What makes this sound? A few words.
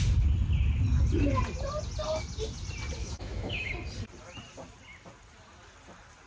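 bird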